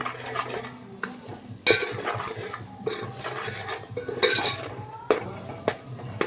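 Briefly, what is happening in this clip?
A steel spoon stirring and scraping thick onion-tomato masala around a metal pot, with repeated sharp scrapes and clinks against the pot.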